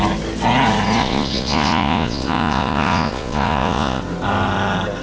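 A dog growling in a run of about seven short growls, roughly one a second.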